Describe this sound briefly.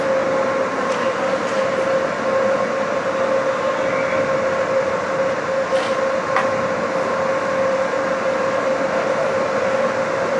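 Steady mechanical drone with a constant mid-pitched hum running unchanged.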